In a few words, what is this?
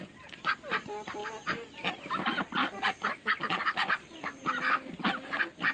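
poultry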